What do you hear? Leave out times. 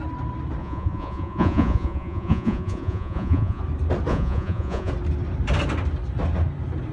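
Tokyu Setagaya Line tram running along its track, heard from inside near the driver's cab.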